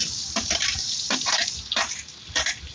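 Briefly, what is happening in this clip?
Chopped tomato scraped from a steel bowl into a kadai of frying onions with a metal spatula: a run of sharp metal-on-metal scrapes and clinks.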